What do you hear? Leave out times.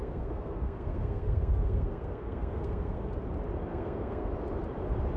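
Jet engines of an Airbus A380 rolling out on the runway after landing, heard from a distance as a steady, deep rumble.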